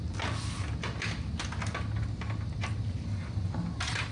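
Handling noise of a power-supply cable being fed through a computer case: a few light clicks and rustles of the cable and its plug against the case, the strongest near the end, over a steady low hum.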